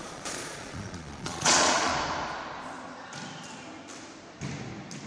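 Squash ball and racket impacts echoing around a squash court: a string of sharp smacks, with one loud bang about one and a half seconds in that rings on for over a second.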